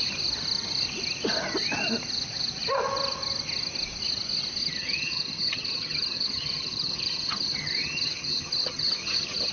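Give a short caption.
Tropical forest evening chorus.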